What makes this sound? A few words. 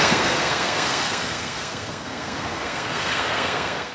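ocean waves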